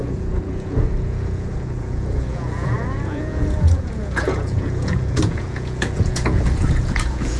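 Steady low hum of a boat's engine running, with scattered sharp clicks and knocks from gear on deck, mostly in the second half.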